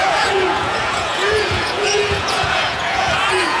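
Arena crowd noise, with a basketball dribbled on the hardwood court making scattered low thuds.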